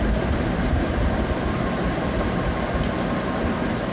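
Steady low background hum and hiss, with a faint click about three seconds in.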